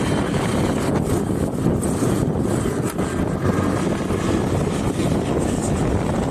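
Steady rush of wind over the microphone and motorcycle noise, heard from the back of a moving two-wheeler.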